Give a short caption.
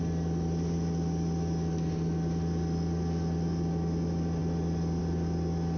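Yanmar compact tractor's diesel engine running steadily under the seat as the machine is driven, with a thin whine that comes and goes above the engine note.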